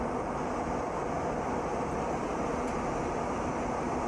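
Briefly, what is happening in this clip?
Steady airliner cabin noise in cruise flight: the even rush of the jet engines and the air over the fuselage, low and unchanging.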